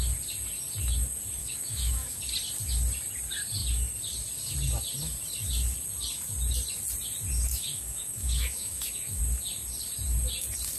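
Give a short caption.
Birds chirping over a steady high-pitched buzz.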